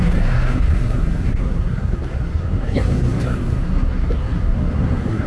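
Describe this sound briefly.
City street traffic: a steady low rumble of cars.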